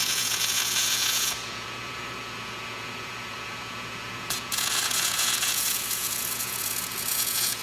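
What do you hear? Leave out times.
Arc welding on a steel post.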